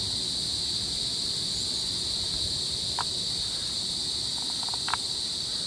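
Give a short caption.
Insect chorus, crickets trilling in a steady high-pitched drone.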